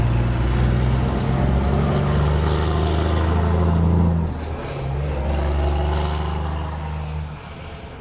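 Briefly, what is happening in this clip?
MAN truck's diesel engine roaring as the tractor unit accelerates hard past, pulling through the gears with the engine note dropping at each shift.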